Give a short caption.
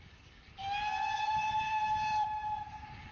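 Steam locomotive whistle sounding at a steady pitch.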